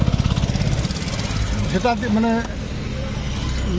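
Car engine running, heard from inside the cabin as a low, steady hum with a fast, even pulsing through the first second and a half.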